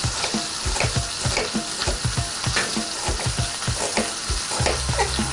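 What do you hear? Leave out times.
Lamb shoulder pieces sizzling steadily as they brown in hot oil in a pan, with a kitchen knife tapping sharply and irregularly on a cutting board as a red onion is sliced.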